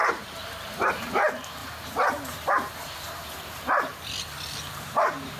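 A dog barking repeatedly: about eight short barks, unevenly spaced, some in quick pairs.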